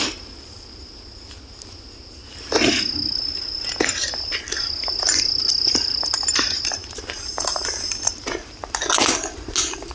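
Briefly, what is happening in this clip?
Footsteps crunching on a dry, leaf-strewn dirt path, a run of irregular crunches and sharp clicks, over a steady high-pitched insect drone.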